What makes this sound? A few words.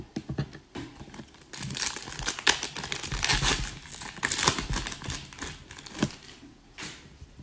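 card pack wrapper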